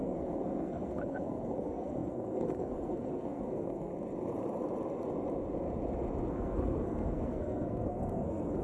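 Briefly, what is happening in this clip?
Wheels of a Landyachtz cruiser longboard rolling steadily over rough asphalt, a continuous rumble, while a husky tows the rider.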